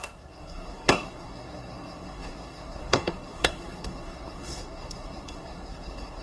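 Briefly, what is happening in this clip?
Metal tongs clinking against a stainless steel pot as pieces of steak are lifted out of cooked rice.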